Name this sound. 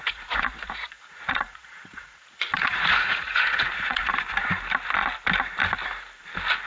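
paintball marker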